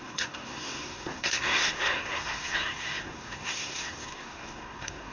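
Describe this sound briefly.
Unpacking noises from a Sony a5100 mirrorless camera and its packaging: scattered sharp clicks and knocks as the camera is handled and set down, with spells of rustling.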